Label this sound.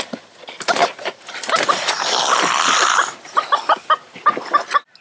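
chicken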